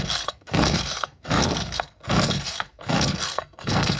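Ryobi two-stroke multi-tool engine being pull-started: rapid repeated yanks on the recoil starter cord, about five pulls with a click at the end of each. The engine cranks without catching, a failure to start despite a cleaned carburettor.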